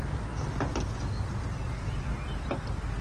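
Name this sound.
room tone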